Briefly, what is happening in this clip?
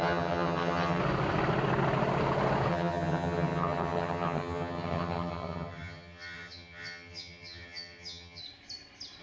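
Class 40 diesel locomotive 40106 heading away with a train of coaches, its English Electric engine note fading while the coaches' wheels clatter over the rail joints.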